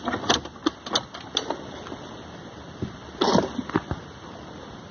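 Light plastic clicks and rattles of a USB car charger plug being pushed into a cigarette lighter power outlet and seated. There are a few separate clicks in the first couple of seconds and a short flurry of clicking and rubbing about three and a half seconds in.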